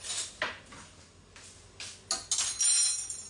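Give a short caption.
Steel ladles and spoons clinking and clattering in a kitchen cutlery drawer as one is picked out: a string of separate metallic clinks.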